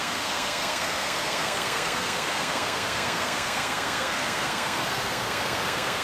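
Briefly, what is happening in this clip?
Monsoon floodwater pouring over a concrete weir and churning through the channel below it.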